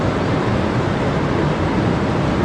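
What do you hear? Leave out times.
Steady rushing of river water flowing over rocks and riffles.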